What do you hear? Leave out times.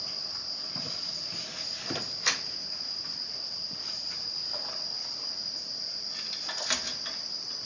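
A steady high insect trill behind scattered knocks, footsteps and clatter on a wooden porch as a fishing rod and backpack are carried out and set down.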